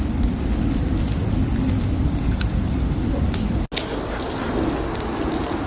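Pork belly sizzling on a large stone griddle: a steady frying hiss with a few faint pops, briefly cutting out about halfway.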